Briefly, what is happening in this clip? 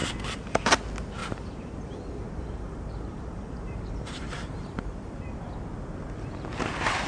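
Footsteps rustling and crackling in dry leaf litter.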